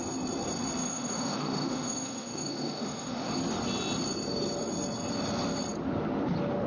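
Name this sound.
fire engine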